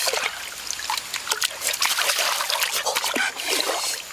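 A clay pot being dipped into shallow pool water and swished about, with repeated splashing and trickling water.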